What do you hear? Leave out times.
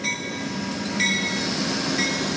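Amtrak GE Genesis P42DC diesel locomotive pulling slowly past at close range.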